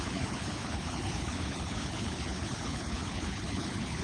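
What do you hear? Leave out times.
Steady, loud rush of a swollen river pouring over a stepped concrete weir, the even churning noise of whitewater cascading down the steps.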